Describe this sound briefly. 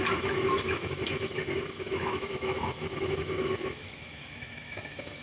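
Audience applauding.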